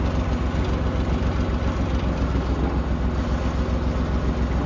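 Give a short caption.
Farm tractor engine running steadily at a low, even pace while towing a flatbed wagon loaded with a heavy stationary steam engine, heard close from the tractor.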